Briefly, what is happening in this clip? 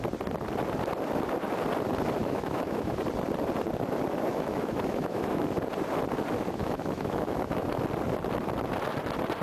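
Wind rushing and buffeting over the microphone of a motorboat under way, loud and steady, with the boat's engine and water noise beneath it.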